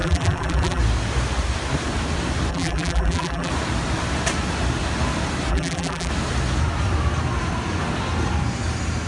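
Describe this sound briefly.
The stern paddle wheel of the steamboat Natchez turning and churning the river water, a steady rushing wash with a low rumble underneath.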